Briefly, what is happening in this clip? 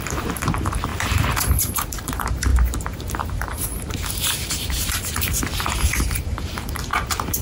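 Young kitten suckling milk from a feeding syringe, its mouth making many small wet clicks and smacks.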